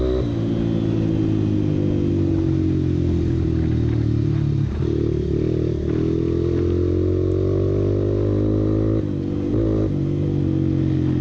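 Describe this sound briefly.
Dirt bike engine heard from on board while riding a rough dirt trail.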